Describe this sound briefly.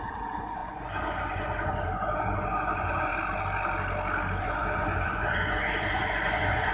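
Massey Ferguson 385 tractor's diesel engine running steadily under load as its rotavator churns through flooded, muddy ground. The sound grows steadily louder as the tractor draws nearer.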